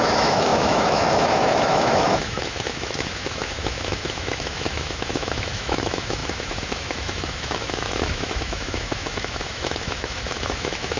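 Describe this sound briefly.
Steady rain pattering on leaves and wet ground.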